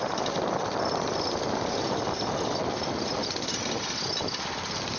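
Homemade scrap go-kart driving along, its small engine running steadily under way with a dense, noisy rattle and no change in pitch.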